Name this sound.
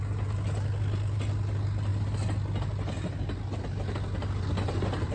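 train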